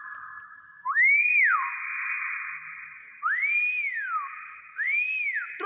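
Nias hill myna giving three loud whistles. Each one rises to a peak and glides back down.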